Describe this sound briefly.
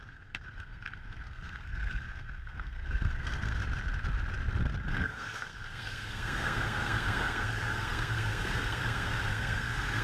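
Airflow rushing over a wingsuit and its mounted camera in flight, a steady wind noise with a constant high whistle and a low rumble.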